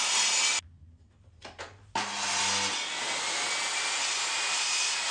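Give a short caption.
Small benchtop table saw running and crosscutting plywood on a sled, a steady noisy whine whose pitch sags and recovers as the blade cuts.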